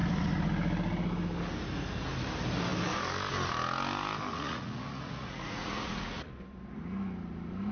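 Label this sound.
car engine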